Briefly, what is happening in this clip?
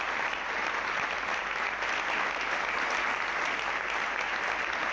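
Audience applauding: dense, steady clapping that keeps up without a break.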